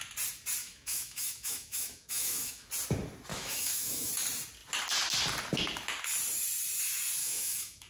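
Aerosol spray-paint can spraying, first in a quick series of short bursts, about three a second, then in longer steady sprays of a second or two, with a few sharp clicks about five seconds in.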